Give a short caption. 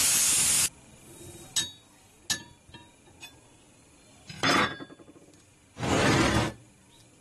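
Makita 9556NB angle grinder with a sanding disc grinding the rust off a steel sickle blade: it spins briefly free.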